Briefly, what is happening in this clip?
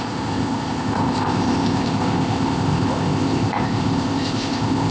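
Metal spoon stirring broth in a stainless steel pot, with a few sharp clinks of the spoon against the pot, over a steady low hum.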